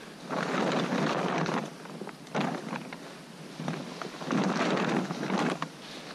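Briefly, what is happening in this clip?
Dry leaf litter crunching and rustling in irregular bursts as someone moves about on the forest floor.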